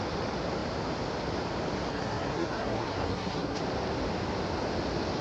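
A wide, low waterfall and a river in high flow, rushing steadily over rock ledges and a flat rock shelf: an even, unbroken water noise.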